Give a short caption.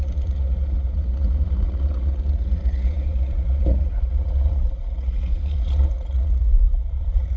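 Motorcycles riding in a pack at road speed, with heavy wind rumble on a microphone mounted on one of the bikes, over the engines.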